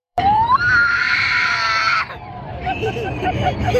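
A young child's excited scream, starting about a third of a second in after a moment of silence. It rises in pitch and is held high for about a second and a half, then drops to quieter, broken vocal sounds.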